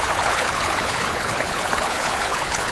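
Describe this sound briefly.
A gentle stream running steadily: an even, unbroken rush of trickling and splashing water.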